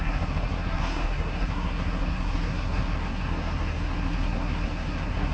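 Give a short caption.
Three-cylinder diesel engine of a John Deere 755 compact tractor running steadily.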